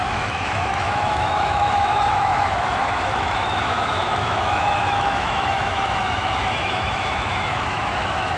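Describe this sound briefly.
Football stadium crowd ambience from a match broadcast: a steady din of the crowd.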